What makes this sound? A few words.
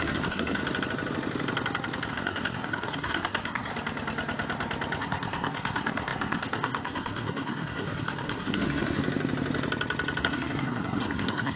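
tractor engine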